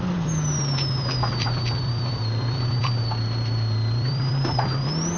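Polaris RZR Pro R's 2.0-litre four-cylinder engine running under way, with a high whine that follows engine speed. Revs are up at the start, ease off and hold, then climb again near the end. A few light knocks come from the machine over rough ground.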